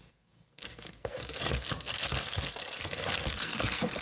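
Plastic packaging bags crinkling and rustling as they are handled, a dense, busy crackle from about half a second in.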